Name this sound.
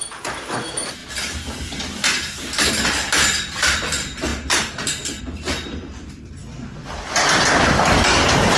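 garage door opener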